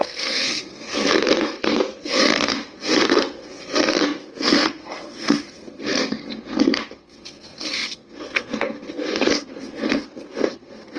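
Close-up chewing of hard, crunchy ice, big mouthfuls crushed between the teeth in a steady run of crunches, about one or two a second.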